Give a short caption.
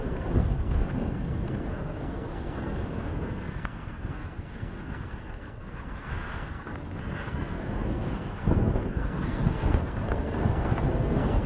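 Wind buffeting a GoPro's microphone during a downhill ski run, mixed with the steady hiss and scrape of skis on packed piste snow.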